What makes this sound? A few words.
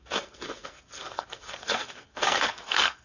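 chair assembly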